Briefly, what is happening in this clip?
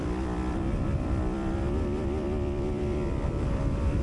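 Dirt bike engine revving up and down as the bike is ridden along a trail, its pitch rising and falling with the throttle.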